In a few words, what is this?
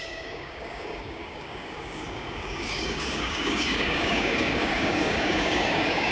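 passenger train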